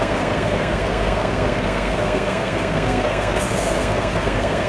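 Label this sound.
playing card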